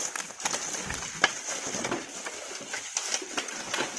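Steel shovels scraping into and tossing coarse volcanic sand and gravel, and a hand tool scraping sand across a wire-mesh sieve on a wheelbarrow. The sound is an irregular run of crunches and scrapes, with a sharp click about one and a half seconds in and another near the end.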